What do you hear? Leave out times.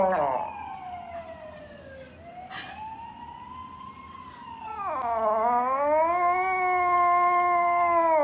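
Toy poodle howling: two long, wavering howls.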